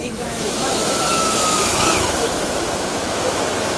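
Ocean surf breaking against a rock-lined shore, a steady rushing noise, with a motorcycle riding past; a faint, slightly falling engine whine is heard about a second in.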